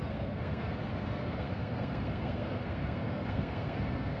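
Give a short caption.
Freight train hauled by an LDE2100 (060-DA) diesel-electric locomotive, running with a steady rumble.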